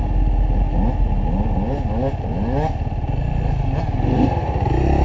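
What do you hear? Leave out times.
A motor vehicle engine revving up and down over and over, its pitch swinging with the throttle.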